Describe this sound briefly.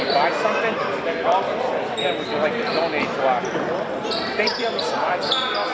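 Basketball bouncing on a hardwood gym floor amid players' and spectators' voices echoing in the gym.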